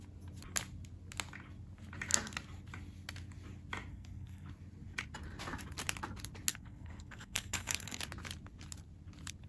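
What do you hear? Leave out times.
Chef's knife sawing horizontally through an angel food cake, with a sheet of parchment paper crinkling under the hand that holds the cake down. Faint rustles and scrapes, with a few louder crackles.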